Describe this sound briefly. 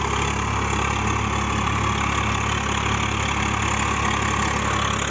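Swaraj 744 FE tractor's three-cylinder diesel engine running steadily as it pulls a rotavator through flooded paddy mud. It grows gradually louder as the tractor approaches.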